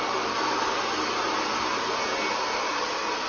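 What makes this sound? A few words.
hair dryer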